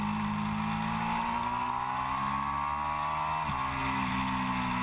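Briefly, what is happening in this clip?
Triumph Daytona 675's three-cylinder engine, with an Arrow exhaust, at high revs on track, heard from a camera mounted on the bike. Its pitch rises and falls.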